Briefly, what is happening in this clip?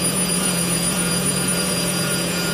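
Steady running hum of a fibre cement board grooving and slot milling line, its roller conveyors and motors, with a faint high-pitched whine.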